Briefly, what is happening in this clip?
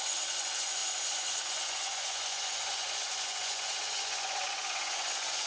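Large vertical band saw ripping through timber: a loud, steady, high-pitched rasping whine.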